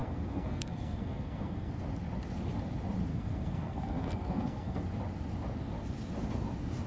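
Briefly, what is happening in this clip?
N700-series Shinkansen heard from inside the passenger cabin: a steady low rumble of wheels on rail and running gear, with a few faint ticks.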